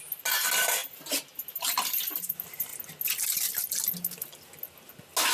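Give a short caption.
Steel utensils being hand-washed in a karahi of water: irregular splashing and pouring of water, with metal dishes clinking and scraping against each other and the pan.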